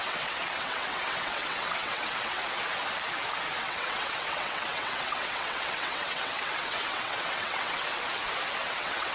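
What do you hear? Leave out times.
Steady rain: an even hiss with a few faint drop ticks, unchanging throughout.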